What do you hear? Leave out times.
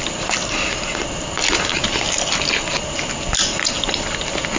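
Close-miked eating of red rice and cashew curry: quiet chewing with many short, sharp crunches and mouth clicks.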